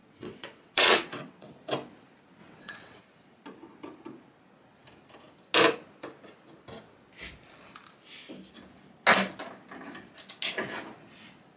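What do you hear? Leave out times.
Irregular metallic clicks and clinks of a screwdriver working small metal fasteners out of a wooden chair's back panel, with fasteners dropped into a ceramic bowl; a couple of the clinks ring briefly and high.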